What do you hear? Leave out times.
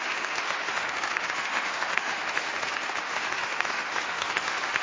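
Audience applauding.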